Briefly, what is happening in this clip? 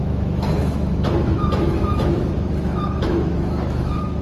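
Motor-assembly factory machinery running with a steady low hum.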